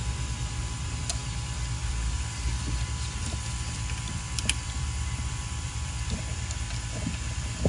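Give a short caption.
Steady low background rumble, with scattered light clicks and taps from parts being handled at the open engine.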